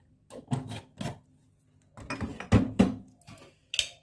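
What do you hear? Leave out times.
A spoon and plastic spice jars being handled while spice is spooned out: irregular taps, knocks and light scrapes in three short clusters.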